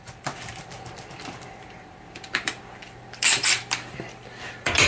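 Hard tools being handled: a few sharp clicks and clacks as the cordless impact wrenches and socket are swapped over, loudest in a quick cluster about three and a half seconds in and again near the end.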